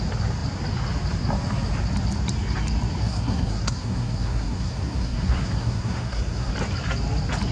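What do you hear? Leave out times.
Steady, high-pitched insect chirring from the surrounding forest, with a few faint scattered clicks over a low background rumble.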